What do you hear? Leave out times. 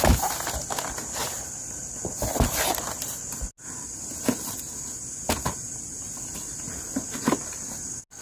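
Steady high insect chirring, with rustling of leaves and a plastic sack as pumpkins are handled, and a few sharp thumps.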